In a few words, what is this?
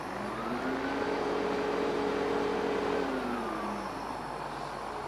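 crane engine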